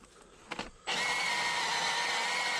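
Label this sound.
chainsaw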